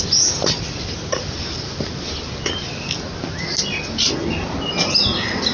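Scattered short, high bird chirps, with a few faint knocks in between.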